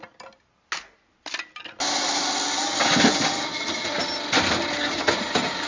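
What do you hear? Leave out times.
A hammer strikes wood in a kindling splitter several times, sharp separate knocks.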